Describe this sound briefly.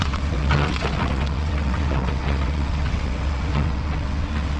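Kobelco SK210 excavator's diesel engine running steadily under work, with scattered cracks and snaps of breaking brush and branches.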